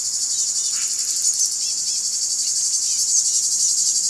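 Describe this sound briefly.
Dense chorus of crickets chirring: a steady high shimmer with many short chirps scattered through it.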